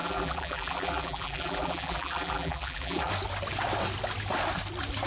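Hands groping and splashing in shallow muddy water while fishing by hand: irregular wet splashes and sloshes, several a second.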